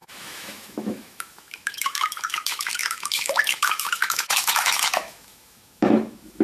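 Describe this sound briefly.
Whisk beating eggs in a ceramic bowl: two spells of fast, rapid clicking strokes against the bowl.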